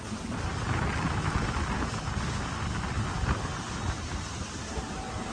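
Wind rushing over the microphone with the steady water and engine noise of a small boat under way at speed across open water.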